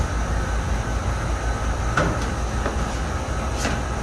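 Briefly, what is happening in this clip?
Steady low drone of running machinery with a faint steady whine, and a few light clicks and knocks from handling the condenser fan motor and grille assembly.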